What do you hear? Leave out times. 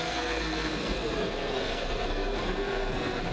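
London Midland Class 172 Turbostar diesel multiple unit pulling out of the station, its underfloor diesel engines running steadily and its wheels rolling past.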